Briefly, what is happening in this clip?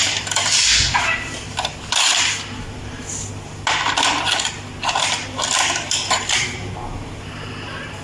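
Sony MDS-JE640 MiniDisc deck's auto-loading mechanism ejecting a MiniDisc with a run of mechanical clicks and whirring.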